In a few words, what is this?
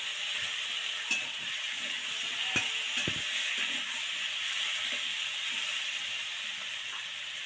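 frying food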